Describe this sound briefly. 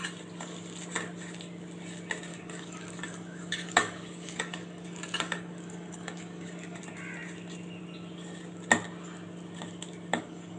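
Hand kneading ground green pea paste with salt in a stainless steel bowl.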